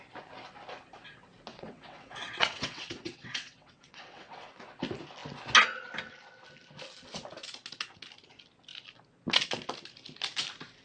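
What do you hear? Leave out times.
Kittens playing and being handled: irregular rustling, scratching and crinkling of toys and a cardboard box, with scattered sharp clicks.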